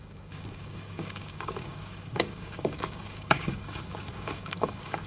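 A spoon stirring a mixture in a pan, with irregular light clicks and knocks against the pan, over a steady low hum.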